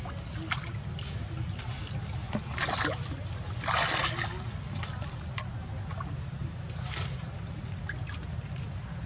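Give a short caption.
Water splashing and sloshing as young macaques swim and wrestle in a shallow pool.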